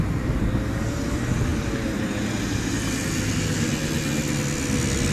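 Wind rumbling on the microphone, with a faint distant engine drone that falls slowly in pitch.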